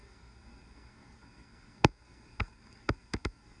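Five short, sharp clicks in the second half, a light input click or tap while picking a colour in a drawing app, over a low steady hum.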